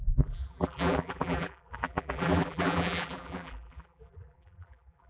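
Handling noise as the camera is moved about: a string of knocks and rubbing on the microphone, densest through the middle and dying down near the end.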